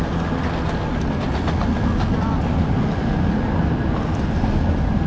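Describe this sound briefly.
A steady low vehicle rumble running throughout, with passers-by talking in the background.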